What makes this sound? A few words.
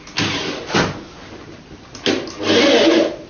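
drill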